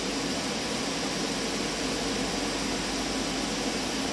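Miyano BNE-34S2 twin-turret CNC lathe running, a steady mechanical hum from its motors and pumps.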